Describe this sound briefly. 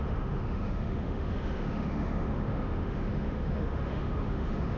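Steady low rumble of a moving vehicle, with a faint steady whine above it.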